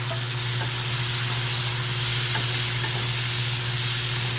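Diced tomatoes and minced ginger frying in hot oil in a wok, giving a steady, dense sizzle as they are stirred with a wooden spatula.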